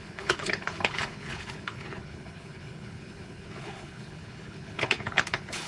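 Plastic packaging crackling and rustling as a packet of dried kelp (dashima) is handled, in short bursts of clicks about a second in and again around five seconds in, over a steady low rumble. Near the end a plastic bag starts crinkling continuously.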